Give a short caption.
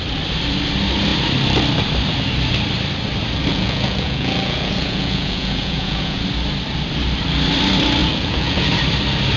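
Several go-kart engines running loud as the karts lap and pass close by.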